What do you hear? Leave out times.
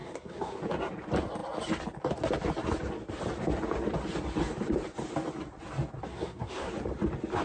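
Rustling and crinkling of a stiff canvas handbag being turned and worked by hand, with scattered light clicks and taps as it is handled.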